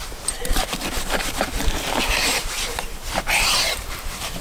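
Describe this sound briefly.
Knife slicing raw goat meat and sinew off the bone, with scrapes and tearing as the meat is pulled away, and irregular clicks and knocks of the blade and meat on a wooden board.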